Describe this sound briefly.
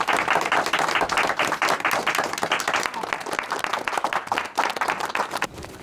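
A small group of people clapping their hands in applause, many irregular claps overlapping.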